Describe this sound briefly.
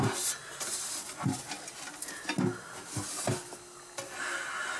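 Metal Knapp Monarch Redi-Baker toaster oven being handled and turned over, its body giving a dozen or so irregular knocks and clanks against a hard surface.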